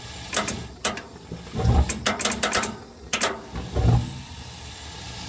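Gas furnace burners running with a steady low hum and hiss. From about half a second in to about four and a half, a quick, uneven series of sharp clicks and two dull thumps stands out above it.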